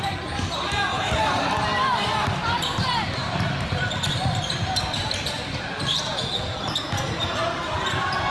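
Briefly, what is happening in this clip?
Basketball game sounds in a large gym: a ball bouncing on the hardwood court amid indistinct shouts and chatter from players and spectators, echoing in the hall.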